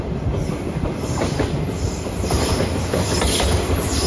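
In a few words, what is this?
train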